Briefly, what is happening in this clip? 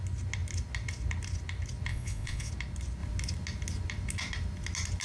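Small irregular clicks and scratches of fingers pushing stripped motor wires into a motor driver board's terminal block, wire ends and plastic ticking against each other.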